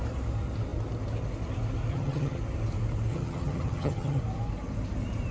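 A car engine idling steadily with a low rumble, with faint voices in the background.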